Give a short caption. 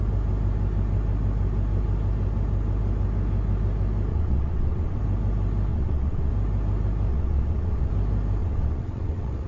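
Class 43 HST power car's MTU diesel engine idling steadily with a deep rumble.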